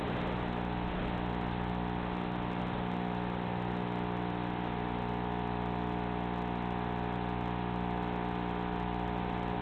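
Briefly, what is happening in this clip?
Steady buzzing hum of the FPV aircraft's electric motors and propellers, carried with hiss on the analog video link's audio.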